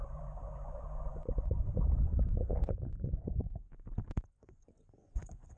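A steady low hum heard with the camera underwater in the koi pond, then the camera is pulled up through the surface: loud sloshing and rumbling of water against its housing, followed by scattered drips and small knocks as it is handled wet in the air.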